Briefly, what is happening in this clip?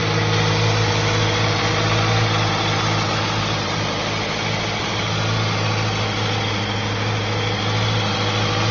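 Honda CB650F's inline-four engine idling steadily.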